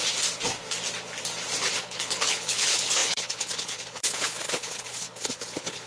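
Plastic packaging wrap crinkling and rustling as wrapped gaming-chair parts are handled and pulled from a cardboard box, with a few light knocks.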